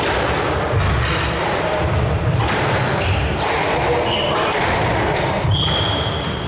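Squash rally: the ball being struck by the rackets and thudding off the court walls, a series of sharp hollow impacts that ring in the glass-backed court.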